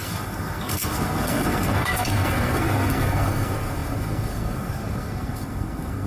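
A motor vehicle passing by: a low rumble that swells to a peak about two seconds in, then slowly fades. A short sharp click about one and a half seconds in.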